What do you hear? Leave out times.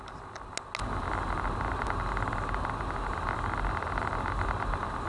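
Car cabin road noise picked up by a dashcam: a steady rumble of tyres and engine on a rough, patched road.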